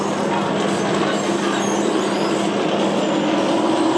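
Roller coaster train rolling away along its steel track, a steady, loud rumble of wheels on the rails.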